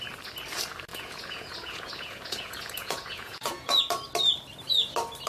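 Chickens clucking in a run of short, sharp calls during the second half, over faint clicking and scraping of a steel ladle stirring in an iron kadai.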